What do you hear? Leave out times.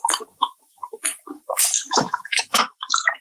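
Chewing and biting of juicy fried chicken: a string of short, sharp mouth clicks and crunches.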